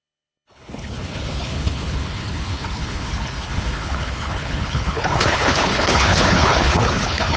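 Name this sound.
waterfowl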